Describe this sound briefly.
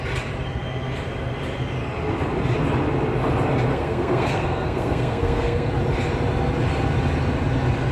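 Budapest Metro M4 Alstom Metropolis train running through a tunnel, heard from inside the front car: a steady low rumble of wheels and running gear.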